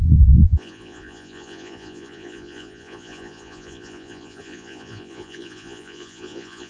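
A small mountain stream trickling over stones, quiet and steady, after a short burst of low thumping that cuts off just under a second in.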